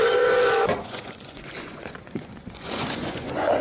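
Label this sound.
steam whistle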